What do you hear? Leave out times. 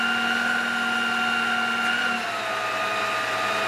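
2010 Dodge 5500 bucket truck's engine running with the PTO engaged, driving the hydraulics of its ETI boom as the boom moves.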